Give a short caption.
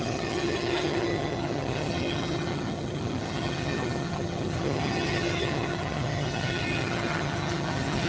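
Intermodal freight train cars loaded with trailers and containers rolling past at speed: a steady loud rumble and clatter of steel wheels on the rails, with wheel squeal coming and going.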